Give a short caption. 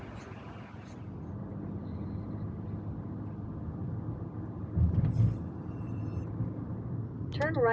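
Road and engine noise inside a moving car.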